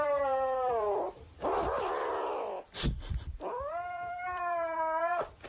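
A cat yowling: two long, drawn-out cries, the first sliding down in pitch, with a rough, noisy stretch between them and a sharp loud knock about three seconds in.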